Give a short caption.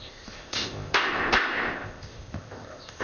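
Kitchen knife chopping chicken meat on a wooden cutting board: a dozen or so sharp, irregularly spaced knocks, each with a short echo.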